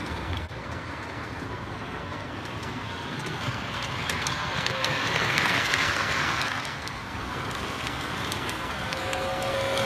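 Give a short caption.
Lionel model steam train running round a loop of three-rail track.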